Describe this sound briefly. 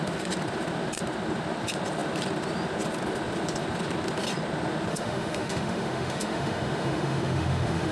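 Steady background hiss with scattered small clicks and taps from plastic pens and packaging being handled.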